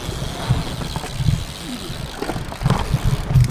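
BMX tyres rolling over a concrete skatepark surface, with wind rumbling on the moving camera's microphone and a few light knocks near the end.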